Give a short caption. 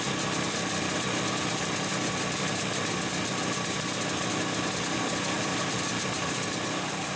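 Classic Yamaha twin-cylinder motorcycle engine idling steadily.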